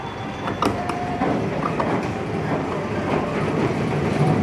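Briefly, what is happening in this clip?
Large tailor's shears cutting through layered fabric on a cutting table: repeated snips with the blade sliding along the tabletop, over steady background noise.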